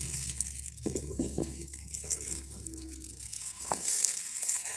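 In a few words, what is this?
handling noise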